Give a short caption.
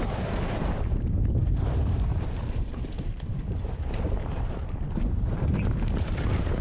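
Wind buffeting the microphone on a kayak in rough open sea.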